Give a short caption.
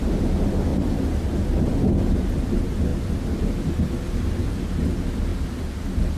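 Thunder rumbling over steady rain.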